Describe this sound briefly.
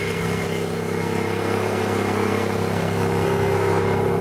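Briggs & Stratton model NP single-cylinder engine running steadily, belt-driving a Farmaster 600-watt generator, with a thin steady high whine over the engine note.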